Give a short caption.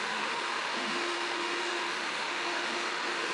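Shop-Vac 4-gallon canister vacuum running steadily, a constant rush of suction air with a steady motor whine, as its floor nozzle is pushed back and forth over a hard floor.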